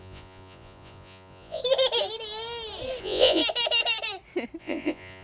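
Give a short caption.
A young child laughing.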